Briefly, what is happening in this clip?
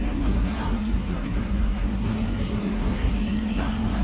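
A steady low hum with a low rumble beneath it, and faint, indistinct voices in the background.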